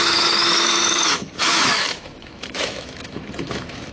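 Cordless drill boring a hole through an inflatable boat's transom. The motor runs with a steady whine for about a second and a half, stops, runs again briefly, then gives a few faint short blips.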